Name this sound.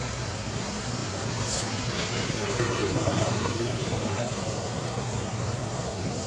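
ambient noise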